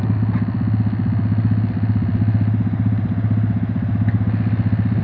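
Kubota diesel engine of a hydraulic-drive swamp buggy running steadily with an even, rapid low chug.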